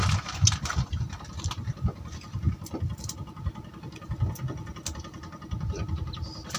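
Wind buffeting the microphone in uneven gusts, with a few faint clicks.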